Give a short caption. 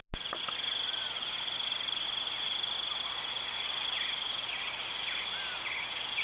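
A steady chorus of high, pulsing calls, broken by several short cuts.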